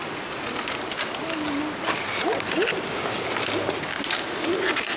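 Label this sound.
oryx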